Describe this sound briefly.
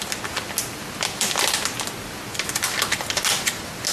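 Anti-static bag crinkling in the hands as it is handled, in irregular sharp crackles.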